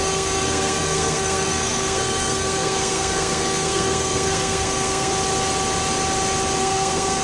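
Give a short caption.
DoAll C4100NC horizontal band saw running with a steady machine hum.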